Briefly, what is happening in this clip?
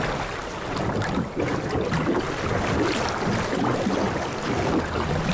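Wind buffeting the microphone and choppy waves splashing and slapping against a small boat's hull.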